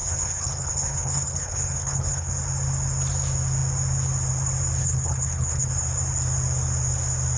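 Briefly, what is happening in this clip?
Insects trilling in a steady, continuous high-pitched chorus, over a low steady rumble.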